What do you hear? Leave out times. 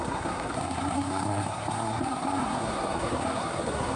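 Vehicle engine running steadily at idle.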